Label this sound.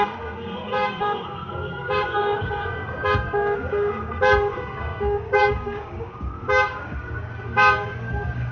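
siren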